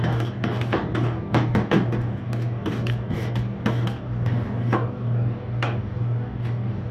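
Two metal spatulas chopping and scraping ice cream on a stainless steel cold plate: quick clacking and scraping strokes, dense at first and sparser later, with a sharp clack about four and a half and five and a half seconds in. A low pulsing hum runs underneath.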